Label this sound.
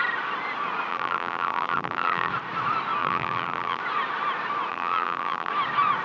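bird flock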